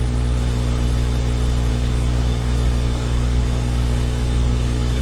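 Steady low electrical hum with an even faint hiss over it, unchanging throughout.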